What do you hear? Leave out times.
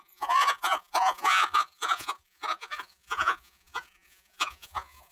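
A chicken squawking and clucking repeatedly while held in a man's hands.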